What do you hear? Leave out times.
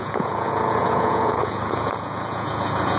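Farmall Cub's four-cylinder flathead engine running steadily shortly after a cold start.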